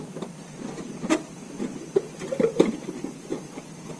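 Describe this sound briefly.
Scattered light knocks and clicks of hand work on a skid steer's fuel filter housing, over a steady faint hiss.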